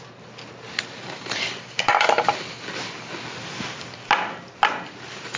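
Metal batter scoop knocking and clinking against a glass mixing bowl and a muffin tin while batter is scooped into paper liners: scattered knocks, with two sharp ones about half a second apart near the end.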